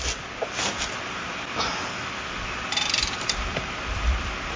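Socket-wrench ratchet clicking as it is worked back and forth on a stubborn, very tight bolt on an outboard lower unit. There are scattered single clicks and a quick run of clicks about two and a half seconds in.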